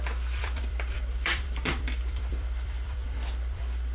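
Hands handling a small clear plastic parts box and its foam insert: light scrapes and ticks, with two sharp plastic clicks about one and a half seconds in. A steady low hum runs underneath.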